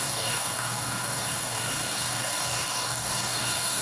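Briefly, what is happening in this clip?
Band sawmill running steadily as its blade saws lengthwise through a mahogany log: an even machine noise with a few steady high tones over it.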